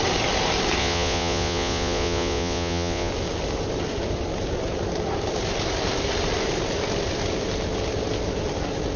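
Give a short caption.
Vada batter dropped into hot oil in a kadai and deep-frying.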